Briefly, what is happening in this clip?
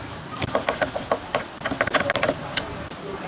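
Irregular small clicks and taps of handling: microswitches, wires and tools knocking lightly against a plastic block.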